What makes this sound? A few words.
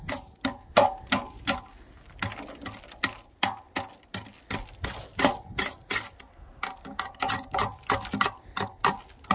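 ice scraping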